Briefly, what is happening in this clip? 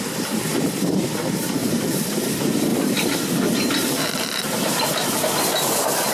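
Queensland Railways C17-class steam locomotive 971 running light at low speed, with steam hissing and its wheels and running gear clattering on the track.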